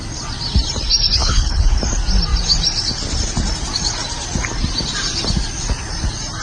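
Dawn wetland ambience: many small bird chirps and insect calls in a busy high layer, over a low rumble with scattered clicks.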